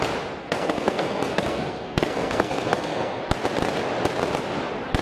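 Firecrackers going off in rapid, irregular cracks, with a few louder bangs, over the continuous noise of a burning falla monument set alight at the cremà.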